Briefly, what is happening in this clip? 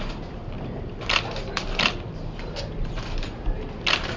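Camera shutters clicking in irregular bursts and quick runs, as several still cameras fire at once.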